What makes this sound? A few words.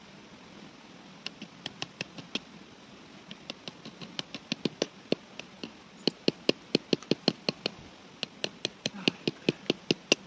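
tent peg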